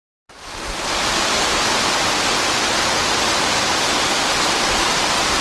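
Silence for about a second, then the steady rush of flowing creek water fades in and holds.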